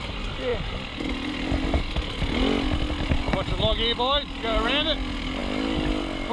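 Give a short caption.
KTM dirt bike engine running at low revs as it works slowly along a rough trail, the pitch rising and falling as the throttle opens and closes. Occasional short knocks from the bike over bumps.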